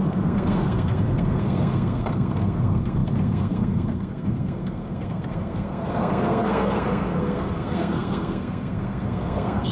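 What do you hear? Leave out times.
Steady engine and road rumble heard inside a moving car's cabin.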